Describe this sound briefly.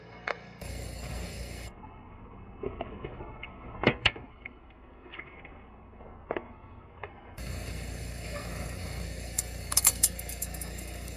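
Car tyre rolling slowly over blue plastic disposable razors, crushing them with a series of sharp cracks and snaps, over the low steady running of the car's idling engine.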